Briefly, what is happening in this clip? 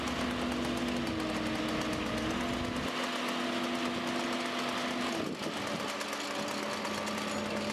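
Fire engine's motor running to power its hydraulic turntable ladder, a steady hum that steps up and down in pitch several times as the ladder is raised and extended.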